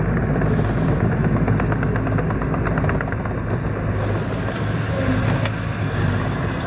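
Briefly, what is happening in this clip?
Small Mitsubishi crawler bulldozer's diesel engine running steadily as it works the dirt.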